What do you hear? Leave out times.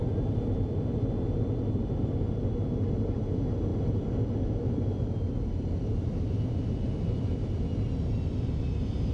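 The McDonnell Douglas MD-82's rear-mounted Pratt & Whitney JT8D turbofans are heard from the cabin beside the nacelle during the slow roll after landing.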